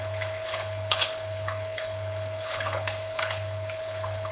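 Tarot cards being dealt from the deck onto a wooden table: light, scattered clicks and soft taps of card on card. Under them run a low hum that pulses about three times a second and a steady faint tone.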